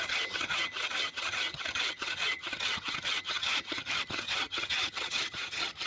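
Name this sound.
saw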